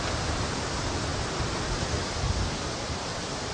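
Wind blowing across an outdoor microphone: a steady hiss with uneven low buffeting that comes and goes.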